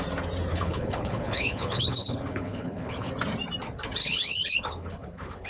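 Canaries chirping: a few short high chirps about two seconds in, then a louder run of curving, sliding chirps a little past the middle, over a low steady hum and faint rustling.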